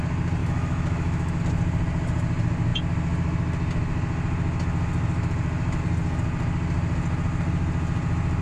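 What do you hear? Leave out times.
John Deere tractor's diesel engine running steadily while pulling a corn planter across a field, heard from inside the cab as a low, even drone.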